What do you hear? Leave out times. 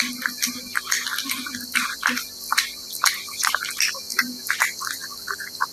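A domestic cat eating wet cat food.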